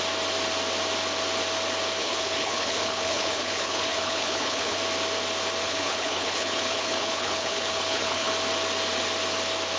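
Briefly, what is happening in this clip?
Delta QFR1212GHE 120 × 38 mm high-speed PC cooling fan spinning up.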